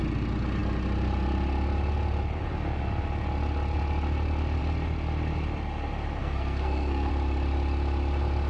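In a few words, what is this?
motorcycle engine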